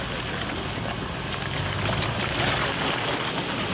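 Toyota 4Runner's engine running as the SUV drives through a deep muddy water hole, its tyres splashing and churning the water, with spattering throughout and the sound building slightly toward the end.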